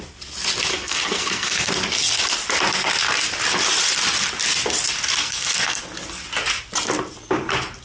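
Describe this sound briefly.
Gift-wrapping paper being torn and crumpled by hand as it is pulled off a box.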